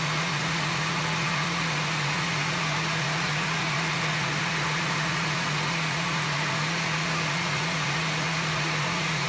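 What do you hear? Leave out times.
ACE 600-1 jet air start unit running steadily after its overhaul: a loud even rushing noise with a low steady hum.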